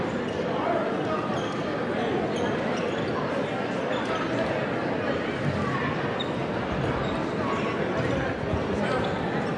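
Basketballs bouncing on a gym court over steady crowd chatter in the stands.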